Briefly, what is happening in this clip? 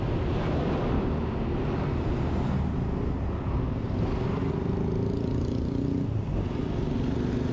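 A motorcycle being ridden along a road: its engine runs steadily under a dense low rumble of wind and road noise, with the engine note rising and falling a few times as the throttle changes, and passing traffic around it.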